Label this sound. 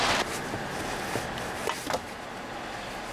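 seatbelt buckle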